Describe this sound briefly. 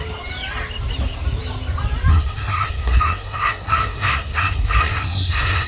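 Chickens clucking.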